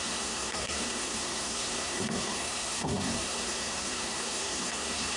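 Wooden spoon stirring a liquid beef and carrot stew in a cast iron skillet, knocking against the pan a few times, most sharply twice a little over two and three seconds in. Underneath is a faint, steady simmer.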